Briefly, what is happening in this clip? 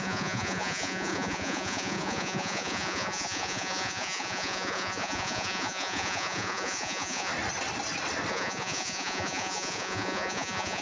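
Container freight wagons rolling past at close range, their wheels clattering and clanking steadily over the rail joints.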